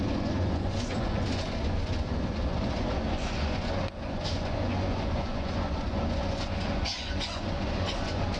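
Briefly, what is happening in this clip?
Steady rumble of a moving bus heard from inside the passenger cabin: engine and road noise, with scattered rattles and knocks from the cabin.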